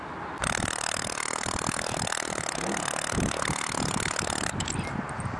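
Scraping and light clattering of small metal parts handled on the surface of a sodium-silicate sand mold. It starts abruptly about half a second in and eases off near the end.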